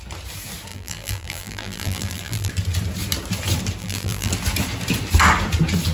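Claws of several small Maltese and Shih Tzu dogs pattering and clicking fast on a wooden floor as they run, growing louder toward the end, with one louder short sound about five seconds in.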